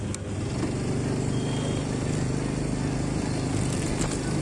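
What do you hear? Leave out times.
Motorcycle engines running close by amid street noise, with voices of people around.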